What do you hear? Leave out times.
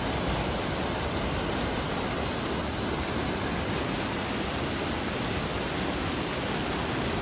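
Rain-swollen river in spate, its fast-flowing water rushing with a steady, even wash of noise.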